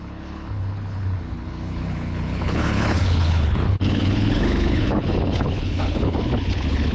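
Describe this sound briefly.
Aprilia Tuareg 660's parallel-twin engine revving as the bike rides a gravel track.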